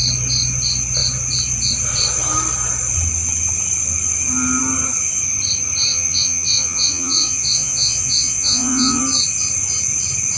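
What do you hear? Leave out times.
Night chorus of crickets and other insects: a steady high-pitched trill.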